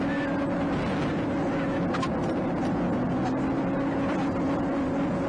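Car cabin noise while driving, sped up to double speed: a steady engine hum over road and tyre noise, with a few brief clicks a little over two seconds in.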